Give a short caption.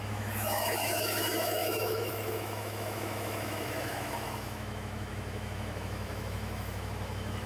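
Holley Sniper EFI–equipped truck engine idling steadily at operating temperature while its idle air is being set.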